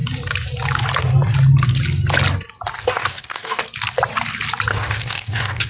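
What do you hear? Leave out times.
Wet sand-and-cement lumps squeezed and crumbled by hand in a tub of water: splashing, sloshing and gritty crackles.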